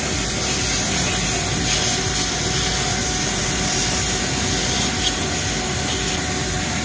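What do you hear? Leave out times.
Vacuum cleaner running as its hose sucks debris off the cylinder head around the glove-plugged intake ports. A steady noise with a high whine.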